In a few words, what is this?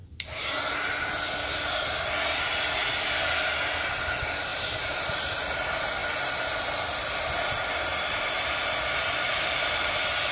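heat gun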